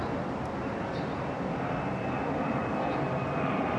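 Airplane flying overhead, its steady engine drone slowly growing louder.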